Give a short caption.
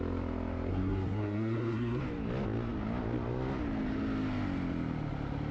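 A 2022 Honda CRF450R motocross bike's 450 cc single-cylinder four-stroke engine being ridden hard on a dirt track, its revs climbing and falling again and again as the throttle is opened and rolled off.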